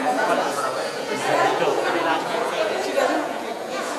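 Indistinct chatter: several people talking at once, with no one voice standing out.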